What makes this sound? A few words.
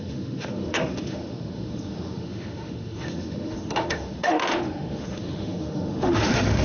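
engine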